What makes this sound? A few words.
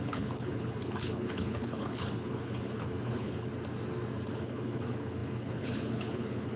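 computer mouse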